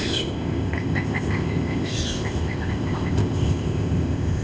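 A bird calling twice, each call a quick descending run of high notes, with a row of short, evenly spaced high peeps at about five a second in between, over a steady low hum.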